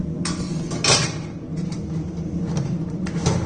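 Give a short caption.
Sterilisation pouches rustling and metal instrument trays clinking and knocking as they are slid onto the rack of a tabletop autoclave, over a steady low hum.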